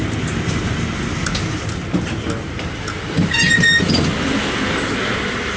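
Mercedes-Benz OM 924 LA four-cylinder inline diesel of an OF-1722M bus running steadily, with rattling from the bus. About three and a half seconds in, a brief high tone sounds as the noise briefly gets louder.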